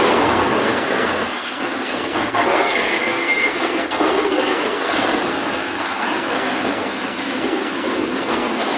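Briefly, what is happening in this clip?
Machinery of a concrete block-making plant running.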